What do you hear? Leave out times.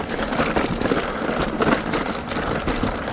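Specialized Rockhopper mountain bike ridden along a dirt trail: steady tyre and riding noise, with frequent clicks and knocks as the bike rattles over bumps.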